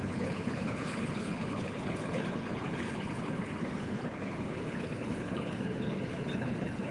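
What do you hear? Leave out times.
Steady churning of water from a swimming pool's bubble or massage jets close by.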